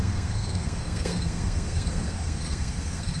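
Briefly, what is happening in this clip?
Outdoor ambience.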